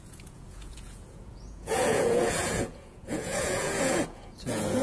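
A person blowing hard three times into the oil filler opening of a Suzuki Raider 150 engine, each a rushing blow of about a second starting about two seconds in. He is pushing air into the crankcase so the old oil drains out faster.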